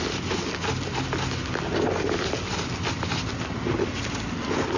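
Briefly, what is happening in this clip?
Hands squeezing, crumbling and sifting powdery gym chalk: soft, irregular crunches and rustles.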